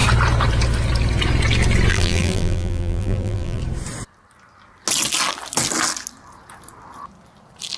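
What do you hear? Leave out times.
Car tyre rolling over balloons full of water beads: a steady low rumble with several sharp pops as the balloons burst. After an abrupt cut, two loud cracking bursts as a tyre crushes raw eggs and sealed snack packets.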